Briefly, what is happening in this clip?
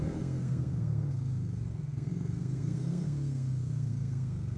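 Speedway motorcycles' 500 cc single-cylinder engines running steadily, their pitch rising and falling over and over as they are throttled on and off.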